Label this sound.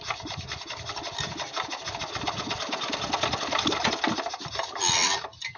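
diesel engine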